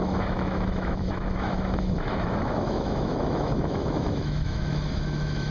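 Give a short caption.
A motorboat engine running under way with a steady hum.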